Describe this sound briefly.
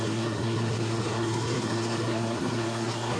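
Single-engine propeller plane's engine droning steadily in flight.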